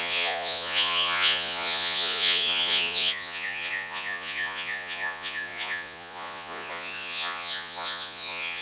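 Coconut-leaf-rib broom sweeping bare earth in short swishing strokes, about two a second, for the first three seconds. Then a bird calls a quick series of short falling chirps, about four a second, followed by scattered softer chirps.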